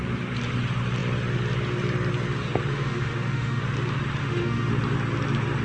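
Engine running steadily, a low even hum with a hiss over it.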